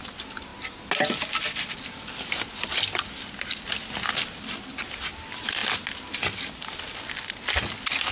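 Dry twigs and leaf litter snapping and crunching as a person scrambles over rocks through dry brush: irregular sharp cracks a second or two apart, the loudest about half a second in.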